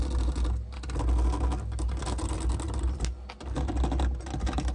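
Torx T25 screwdriver turning screws out of a sheet-metal server chassis: a continuous grinding, scraping turning of metal on metal, broken by a few short pauses.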